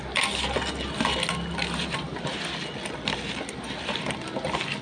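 A hand mixing raw hilsa fish pieces and taro stolons with oil and spice pastes in a steel bowl: soft squishing, with a few light clicks against the bowl.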